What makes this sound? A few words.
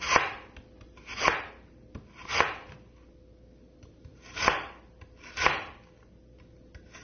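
knife chopping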